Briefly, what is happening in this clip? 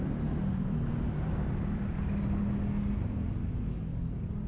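City street traffic: a steady low engine hum from motor vehicles over an even background din.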